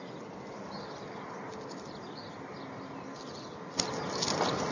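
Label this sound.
road traffic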